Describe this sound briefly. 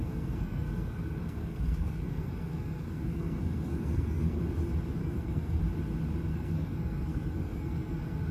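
Cabin noise of a Boeing 737-900ER on the ground: its CFM56-7B engines running at idle under a steady low rumble, with a few faint steady tones on top.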